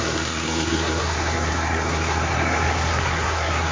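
Powertrac 439 Plus tractor's three-cylinder diesel engine running steadily under load at a set throttle, pulling a disc harrow through the soil.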